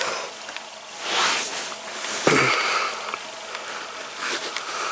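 Dog gnawing on a canvas sneaker: quiet, irregular chewing and mouthing noises mixed with a few soft breaths and sniffs through the nose.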